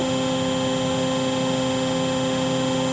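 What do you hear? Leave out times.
Steady electrical hum with several fixed tones from a powered-up CNC lathe standing idle, before its program is run.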